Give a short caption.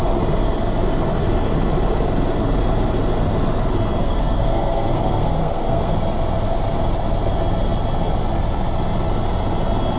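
Eurocopter EC130 (EcoStar) helicopter's turbine engine and main rotor running, heard from inside the cabin. It is a loud, steady drone with a thin, steady whine above it.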